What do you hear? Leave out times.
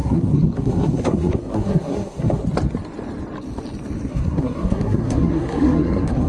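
Mountain bike rolling fast down a dirt trail: wind rushing over the microphone, tyres rumbling on the dirt, and the bike clattering over bumps.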